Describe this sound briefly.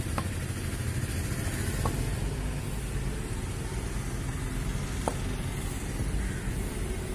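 A steady low background rumble, with a few faint, light metal clicks as a chainsaw cylinder is pressed and seated onto its crankcase by hand.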